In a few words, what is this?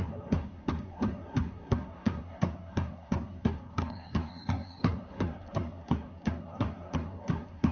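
cheering section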